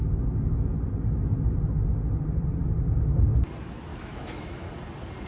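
Steady low rumble of a car driving, road and engine noise. About three and a half seconds in it cuts suddenly to quieter outdoor street noise, an even hiss with a few faint clicks.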